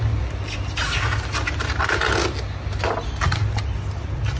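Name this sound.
book page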